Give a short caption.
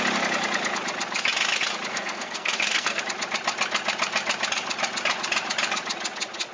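Light metallic clinks of a wrench on the injector fittings of a Perkins diesel.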